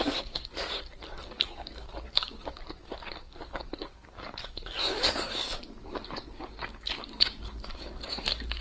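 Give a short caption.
A person biting and chewing braised pork ribs, gnawing the meat off the bone: a steady run of short bites and chewing clicks.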